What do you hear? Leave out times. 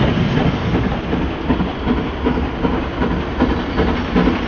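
A steam locomotive works hard hauling a freight train, its rhythmic exhaust beats growing steadily louder as it approaches.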